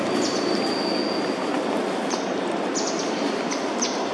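Forest ambience: a steady background hiss with several short, high bird chirps, and one high whistle held for about a second, starting about half a second in.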